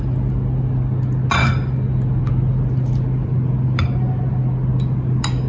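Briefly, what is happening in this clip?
Ceramic bowls clinking against each other as cooked ramen noodles are tipped from one bowl into another of broth.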